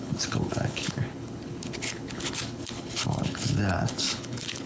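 Stack of baseball cards in plastic sleeves and rigid top-loader holders being flipped through by hand: faint plastic crinkling with irregular sharp clicks as the holders knock and slide against each other.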